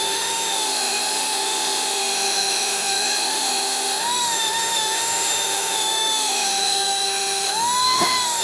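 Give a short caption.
Small high-speed rotary tool spinning a wire brush wheel, a steady high whine whose pitch dips and wavers as the brush is pressed against metal planer parts to scrub off grime.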